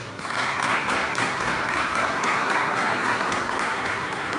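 Audience applauding in a hall, dense clapping that swells in about half a second in.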